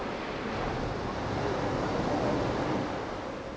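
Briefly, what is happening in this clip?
Ocean surf washing on the beach below, mixed with wind rumbling on the microphone.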